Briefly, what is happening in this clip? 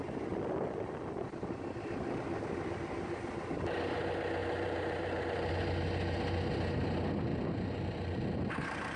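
John Deere 120C excavator's diesel engine idling steadily, heard close up with the engine compartment open.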